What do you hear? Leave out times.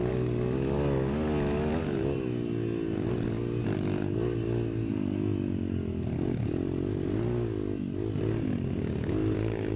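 A 140cc YX single-cylinder four-stroke pit bike engine being ridden hard, its pitch rising and falling again and again with the throttle. Rattle and clatter come from the bike over the rough dirt trail.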